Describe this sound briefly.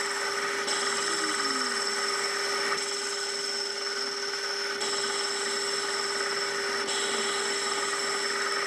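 Metal lathe running under power while single-point cutting a 3/4-16 thread on a steel shaft with the lead screw engaged: a faint, steady hum and whine from the machine.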